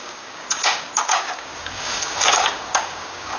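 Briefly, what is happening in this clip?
Irregular small metal clicks and ticks of bolts and a T-handle hex key being worked by hand, as the bolts are threaded loosely into a scooter steering-damper bracket.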